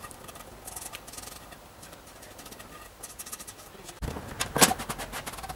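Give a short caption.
Workbench handling: irregular sharp clicks and knocks as one-handed bar clamps are squeezed tight on a pallet board and the wood knocks against the wooden bench.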